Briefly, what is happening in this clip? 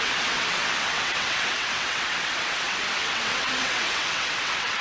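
Loud, steady hiss on the onboard camera of a Reptile Dragon 1200 FPV plane in flight.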